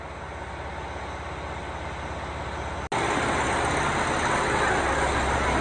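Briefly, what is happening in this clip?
Trains standing at a station platform.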